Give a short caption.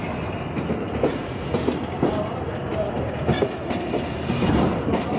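Passenger train coach running on the rails, its wheels clattering over rail joints and points in an irregular run of clicks over a steady rumble, heard through the coach's open doorway.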